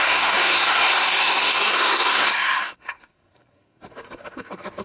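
Circular saw cutting through a western red cedar 6x6 beam, running steadily and winding down about two and a half seconds in. After a short silence, a handsaw starts quick, short strokes in the wood, about six a second.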